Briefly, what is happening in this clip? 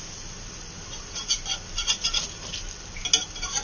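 Metal spatula scraping and tapping against a multi-well pancake pan as pancakes are lifted and turned, in scattered clicks and short scrapes.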